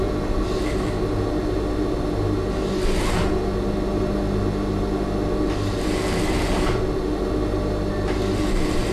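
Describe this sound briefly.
Industrial sewing machine humming, with short runs of stitching and rustling fabric as the neckline piping is fed through the curve, stop and start.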